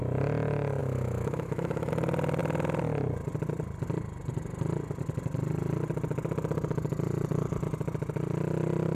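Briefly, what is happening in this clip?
A 150cc drag minibike ('sleep engine') being ridden, its engine note rising and falling with the throttle.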